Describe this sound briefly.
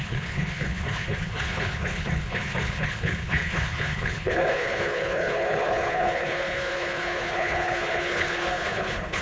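Multi-chime steam locomotive whistle tuned to a C-sharp diminished chord, made from six-inch pipe. A low train rumble comes first.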